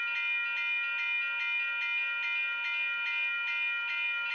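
Railroad grade-crossing bell ringing steadily, about two and a half strokes a second, each stroke ringing on into the next.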